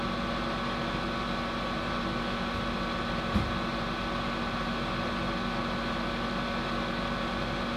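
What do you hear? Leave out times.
Steady machine hum with several held tones, like a small fan or motor running.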